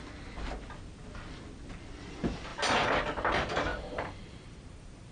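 Steel wire and metal parts handled at a bench vise: a few light clicks, then a short run of metallic clanks and rattles about two and a half seconds in.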